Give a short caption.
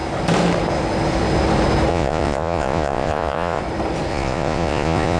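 Chef's knife slicing shallots thinly on a plastic cutting board: irregular sharp taps of the blade striking the board, over a steady rushing background noise.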